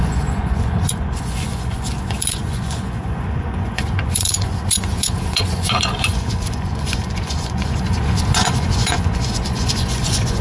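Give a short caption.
Scattered sharp metallic clicks and clinks of a socket and ratchet being handled and worked, some in short clusters, over a steady low rumble.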